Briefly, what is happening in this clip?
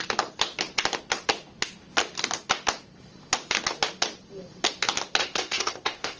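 Hand claps and slaps from several people, coming in rapid flurries of sharp smacks separated by short pauses.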